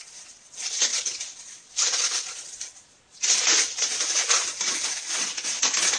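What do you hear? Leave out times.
Clear plastic packaging crinkling and rustling in irregular bursts as it is pulled off a wrestling title belt, with a few sharp crackles.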